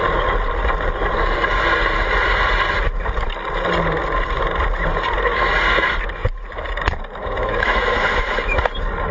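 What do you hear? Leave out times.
Mountain bike being ridden on pavement, heard through a GoPro clamped to its rear stay: a loud, steady rumble of tyres, frame vibration and wind on the camera housing, with a few brief sharp dips.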